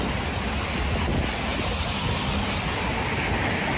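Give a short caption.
Street traffic.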